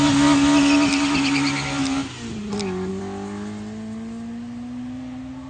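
A car's engine accelerating hard, held at high revs, then shifting up about two seconds in and revving up again through the next gear as it pulls away and fades. A single sharp crack comes just after the shift.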